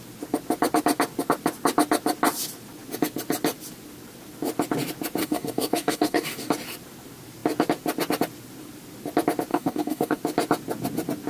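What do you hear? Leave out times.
Mechanical pencil sketching on paper: bursts of quick, light scratchy strokes separated by short pauses.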